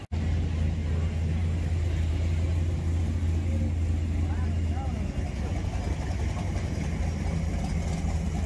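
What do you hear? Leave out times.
A Chevrolet Chevelle's V8 engine idling loudly with a deep exhaust rumble as the car rolls slowly past.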